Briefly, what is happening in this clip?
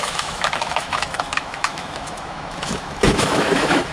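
A steel shovel scraping and working through wet concrete mix in a plastic mixing tub, in several strokes.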